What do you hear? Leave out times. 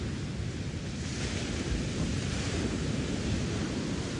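Sea surf washing onto a rocky shore, with wind rumbling on the microphone.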